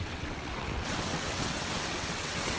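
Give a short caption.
Ocean surf breaking and washing along the shore, with wind rumbling on the microphone.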